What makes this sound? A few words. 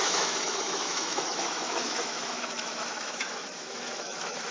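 SUV engine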